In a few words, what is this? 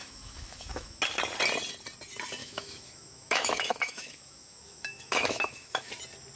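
clinks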